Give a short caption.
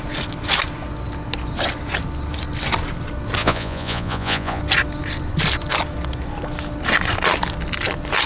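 Fillet knife scraping and clicking along the rib bones of a large cubera snapper as the fillet is cut away from the rib cage: an irregular run of short, sharp ticks and scrapes.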